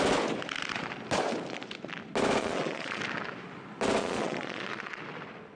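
Automatic gunfire in four loud bursts about a second apart, each starting suddenly, made of rapid shots and trailing off, with the last burst fading out near the end.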